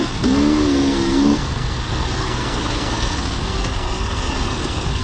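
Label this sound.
dirt bike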